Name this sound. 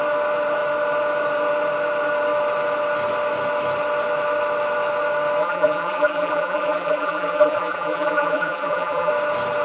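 milling machine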